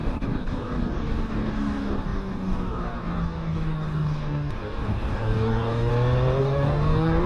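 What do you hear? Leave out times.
2020 Triumph Street Triple 765 RS's 765 cc inline-three engine under way, over a steady rush of wind.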